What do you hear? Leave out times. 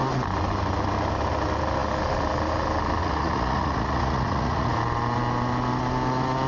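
Racing kart engine heard from a camera mounted on the kart.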